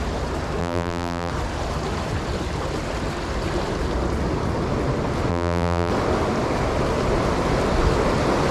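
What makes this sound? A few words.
ocean waves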